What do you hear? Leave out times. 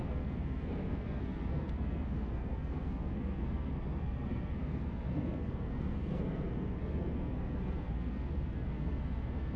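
Steady running noise of a JR Tokaido Main Line train heard from inside the passenger car: a low rumble of wheels on rails and the car's motors.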